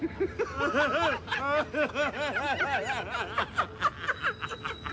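Human laughter: a run of rapid pitched 'ha' pulses that rise and fall in pitch, breaking into quicker, shorter giggles after about three and a half seconds.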